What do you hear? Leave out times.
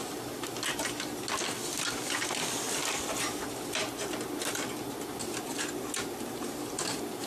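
Irregular clicks and knocks of metal and plastic as a Macintosh SE/30's logic board and cables are handled and slid into the chassis, the board scraping into its guide grooves.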